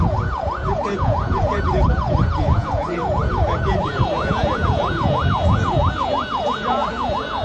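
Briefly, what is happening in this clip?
Emergency vehicle siren in a fast yelp.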